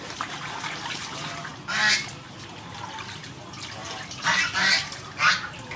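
Several short honking bird calls, one about one and a half seconds in and a quick run of them near the end, over faint sloshing and dripping water as cow's feet are washed in a basin and lifted out.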